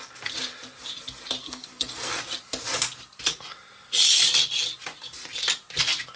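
Miniature pull-back toy car being dragged back on the tabletop to wind its spring motor, with rubbing and quick clicking, then released: a short, loud whir about four seconds in as the motor spins the wheels and the car runs up the plastic track. The car fails to make it all the way round the loop.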